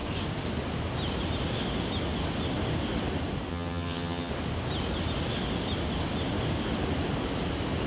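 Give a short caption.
Outdoor ambience.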